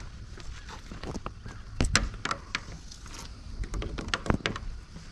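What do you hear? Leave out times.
Scattered knocks and clatter from crab-net gear being handled.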